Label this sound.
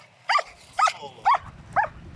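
dog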